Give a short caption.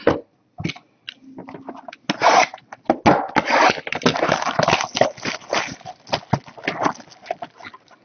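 A Topps Tier One baseball card hobby box being opened by hand: irregular bursts of tearing, crinkling and rustling of the box's wrapping and cardboard, and of its foil pack being handled, with short pauses between.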